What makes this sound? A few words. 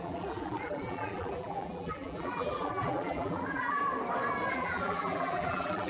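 children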